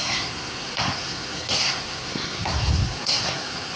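A black kitchen utensil clicking and scraping against a white nonstick frying pan as tortellini in cream sauce are stirred: a few sharp clicks roughly a second apart, with a dull thump about three seconds in.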